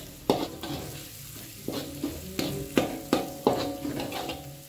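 Metal spatula stirring and scraping spice paste in a wok, clinking against the pan about a dozen times at an irregular pace, each clink ringing briefly, over the light sizzle of the paste, aromatic leaves, galangal and lemongrass frying in oil.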